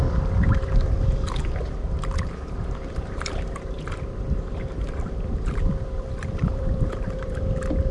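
A bow-mounted electric trolling motor keeps a small jon boat in place with a steady high hum. Water laps against the hull, wind rumbles on the microphone, and now and then there are light clicks and knocks.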